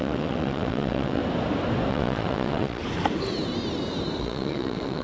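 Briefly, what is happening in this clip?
Steady rushing wind on the microphone, mixed with waves washing against the pier below.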